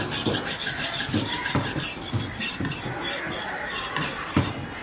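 A fish cutter's knife making rhythmic rasping strokes, about three a second, that stop shortly before the end.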